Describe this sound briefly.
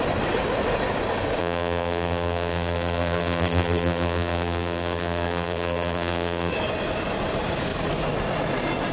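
Freight cars rolling past at close range: a steady roar of steel wheels on rail, with a clickety-clack of wheels over the rail joints.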